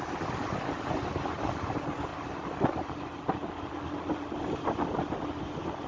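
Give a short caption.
Motorcycle on the move, heard from the rider's position: the engine runs at a steady cruise under wind rushing over the microphone.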